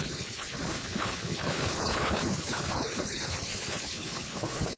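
Strong gusting wind of a dust storm buffeting the microphone, with a louder gust about two seconds in; it cuts off suddenly near the end.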